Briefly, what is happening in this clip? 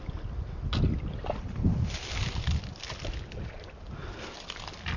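Footsteps swishing and crunching through dense marsh grass and brush.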